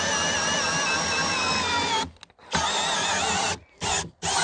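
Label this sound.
drill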